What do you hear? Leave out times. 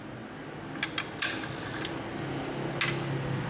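Plastic toy cement mixer truck handled on a table: a few sharp plastic clicks and knocks.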